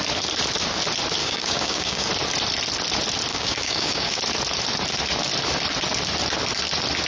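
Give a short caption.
Steady rain falling.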